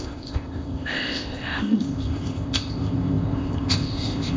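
Close-up eating sounds: chewing and wet mouth noises with sharp clicks and lip smacks. A brief soft voice comes about a second in, and a low steady hum runs through the second half.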